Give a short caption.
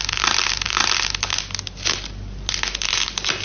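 Hands squeezing, poking and stretching slime in a series of short clips: bursts of sticky crackling pops, crunches and tearing, with brief pauses between handfuls.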